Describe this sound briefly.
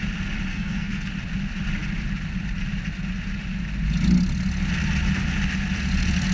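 Piper PA-18-150 floatplane's four-cylinder Lycoming engine running at low power with its propeller as the plane rolls and taxis on its amphibious float wheels, with a rush of air across the strut-mounted microphone.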